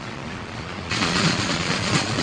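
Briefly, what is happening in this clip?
A CSX mixed freight train of tank cars, covered hoppers and boxcars rolling steadily past.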